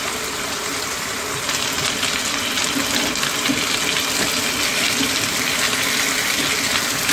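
Grated potato, egg and milk mixture frying in a little oil in a nonstick pan over low heat, just starting to cook: a steady, gentle sizzle that grows a little louder, with fine crackling, from about a second in.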